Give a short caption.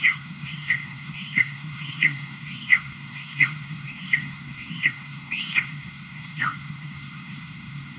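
Golden eagle chick's food-begging calls.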